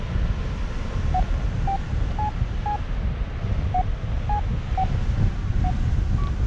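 Airflow rushing over the microphone in paraglider flight, with a variometer giving short beeps about twice a second from about a second in, pausing briefly midway. The beeps rise in pitch near the end, the vario's signal of weak lift turning into a climb.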